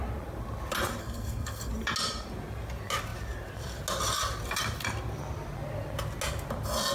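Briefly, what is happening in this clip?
Metal spoon scraping and knocking against the inside of a metal cooking pot in a series of short, irregular scrapes and clinks.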